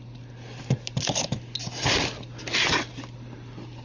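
A cardboard shipping box being opened: packing tape slit with a blade and the cardboard flaps scraping and tearing, in about four short scraping bursts, the loudest about two seconds in.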